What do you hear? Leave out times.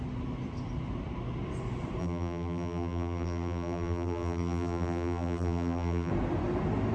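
Sydney Trains Waratah A-set electric train pulling out of the platform.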